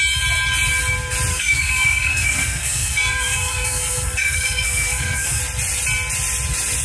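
Steam-hauled passenger train rolling along, heard from an open gondola car: a steady low rumble of wheels and running gear with a hiss over it. Faint ringing tones come and go every second or so.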